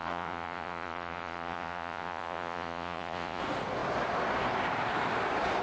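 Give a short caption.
Steady motorway traffic noise from lorries and cars passing, mostly the rush of tyres on the road.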